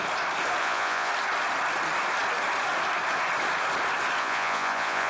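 Live theatre audience applauding, a steady, even round of clapping that lasts throughout.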